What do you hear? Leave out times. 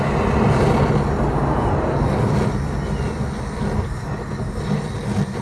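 Handheld torch lighter's jet flame hissing steadily as it lights applewood pellets in a perforated smoker tube.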